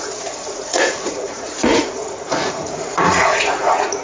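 A spoon stirring cream into a frying pan of bacon and mushrooms, knocking against the pan several times over a faint sizzle.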